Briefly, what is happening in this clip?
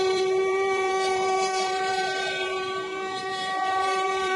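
Two 800 W spindle motors of a mini CNC router running at high speed with a steady high whine, while the bits mill a 3D relief into a wooden board.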